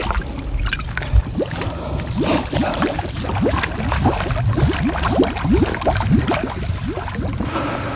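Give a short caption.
Water glugging and gurgling in a bottle as a person drinks from it, in a quick run of short gulps.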